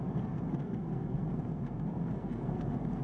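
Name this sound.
bucket drums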